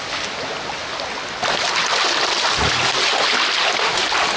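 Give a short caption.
Mountain stream water rushing and splashing over rocks.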